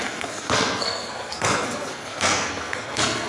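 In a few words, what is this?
basketball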